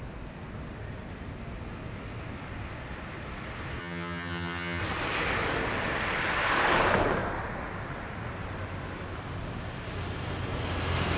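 Cars passing on a city street: road noise swells as one car approaches and passes close by about six and a half seconds in, then fades. Another vehicle approaches near the end, its engine hum growing louder.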